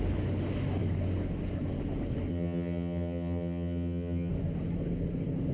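Suzuki DF300 V6 outboard running with the boat under way, its steady drone mixed with water rushing along the hull, heard from inside the enclosed cabin.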